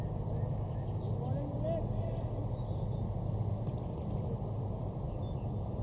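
Outdoor field ambience: a steady low rumble with faint, distant voices of players calling out, strongest about one and a half to two seconds in.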